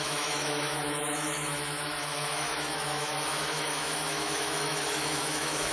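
Flat8 eight-rotor multicopter running steadily: its motors and propellers make a constant many-toned hum and whine that holds its pitch.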